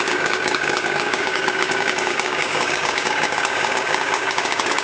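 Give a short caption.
Kawasaki H2 air-cooled three-cylinder two-stroke engine running steadily through its chrome expansion-chamber exhausts.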